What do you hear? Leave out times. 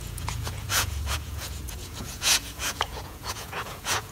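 Labrador retriever chewing and mouthing a plush toy: irregular wet clicks and smacks from the dog's mouth, many in a row, with no squeak from the toy, whose squeaker is not sounding.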